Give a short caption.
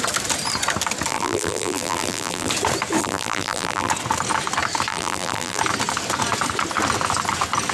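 A flock of domestic pigeons pecking grain off a hard floor: a dense, rapid clatter of beak taps.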